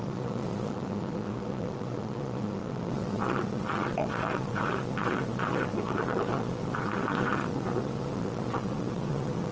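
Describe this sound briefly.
A person slurping wine, drawing air through a mouthful of it to aerate it while tasting.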